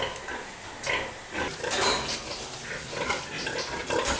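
Pigs in farrowing crates grunting and squealing in short irregular calls, with scattered metal clinks and knocks.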